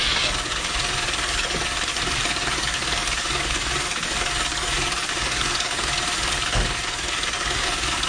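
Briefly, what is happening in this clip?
The four-cylinder carbureted engine of a 1979 Dodge D50 pickup, long stored, being cranked over to start in three long goes.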